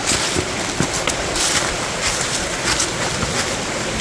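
A hiker's footsteps on dry leaf litter and creek rock: a few irregular crunches and clicks over a steady background hiss.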